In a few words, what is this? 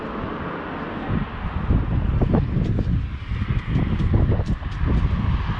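traffic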